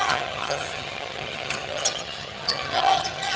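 Basketball being dribbled on a hardwood court, giving a few sharp bounces, with indistinct voices in the arena.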